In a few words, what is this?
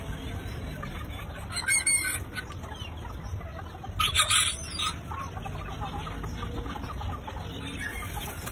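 rooster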